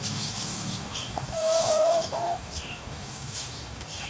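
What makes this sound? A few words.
chicken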